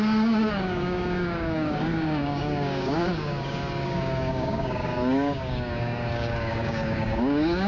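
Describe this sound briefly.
Kawasaki KX65 two-stroke motocross bike engine being ridden hard, its pitch rising as it revs up and dropping back again and again.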